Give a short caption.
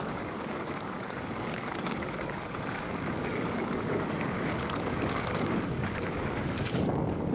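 Mountain bike descending a gravel track at speed: wind buffeting the microphone over tyres crunching on loose stones and the bike rattling.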